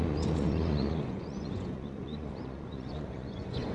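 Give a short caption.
Small birds chirping on and off.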